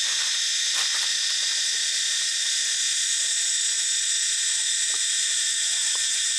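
Steady high-pitched chorus of insects, with a few faint clicks about a second in.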